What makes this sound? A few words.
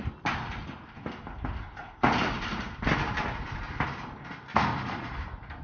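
thuds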